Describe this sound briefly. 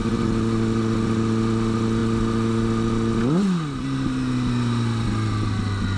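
Kawasaki ZX-6R inline-four sportbike engine pulling away hard.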